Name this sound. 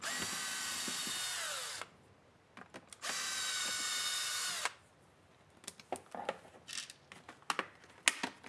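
cordless screwdriver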